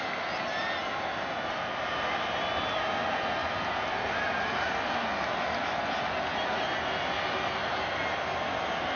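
Large stadium crowd making a steady, dense noise of cheering and shouting, with no single voice standing out.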